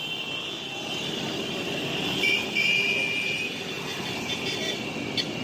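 Several small motorcycles riding past on a street, their engines running steadily amid general street noise, with a brief high-pitched tone about two seconds in.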